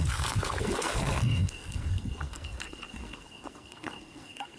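Staffordshire bull terrier swimming in a pond, paddling and splashing through the water, loudest in the first second and a half and then settling to quieter lapping.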